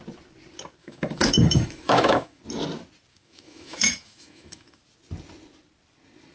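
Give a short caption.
Metal tools and alternator parts being handled on a workbench.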